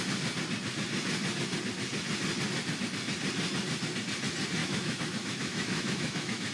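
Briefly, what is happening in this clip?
Covered grain hopper cars of a freight train rolling past, steel wheels on the rails making a steady rumble and clatter.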